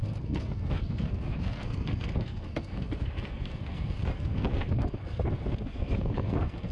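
Heavy wind buffeting the microphone aboard a small open sailboat in rough sea, a steady low rumble broken by many irregular slaps and flutters from water against the hull and loose sailcloth.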